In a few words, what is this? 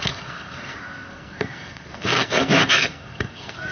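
saw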